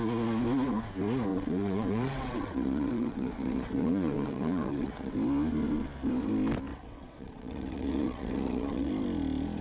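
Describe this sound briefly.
Sherco 125 enduro motorcycle engine under a rider, revving up and down in quick changes over rough trail.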